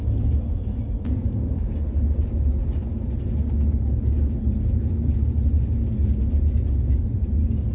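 Steady low rumble of an intercity bus on the move, heard from inside the passenger cabin: engine and road noise, with a faint click or two.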